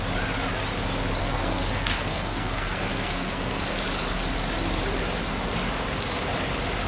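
Small birds chirping in quick runs of short high-pitched notes, starting about a second in, over a steady hiss and low hum of outdoor background noise.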